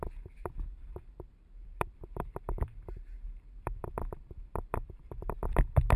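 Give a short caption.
Mountain bike clattering and rattling as it rolls fast over a rough dirt downhill trail, with wind noise on the mounted camera.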